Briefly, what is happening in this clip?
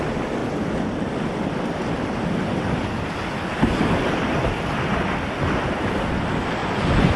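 Whitewater rapids rushing and crashing around a kayak as it is paddled through, with splashing from the waves and paddle strokes and wind buffeting the microphone.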